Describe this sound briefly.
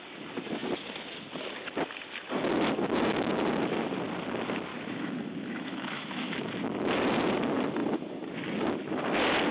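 Loud rushing noise of air buffeting the microphone and skis sliding over snow during a downhill ski run, surging and easing several times.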